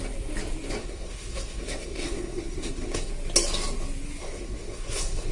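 Steel spatula scraping and clinking against an aluminium kadai while stirring a dry, crumbly fish-and-potato filling. There is a run of irregular scrapes and taps, with one sharper clank about three and a half seconds in.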